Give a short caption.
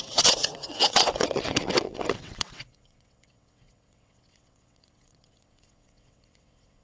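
Camera handling noise: a dense, irregular crackling and scraping of something rubbing against the microphone.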